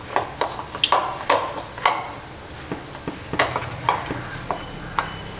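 Irregular light clicks and taps of a hand kneading milk powder dough in a plastic bowl, fingers and the bowl knocking as the dough is pressed and turned, with a few sharper knocks about a second in.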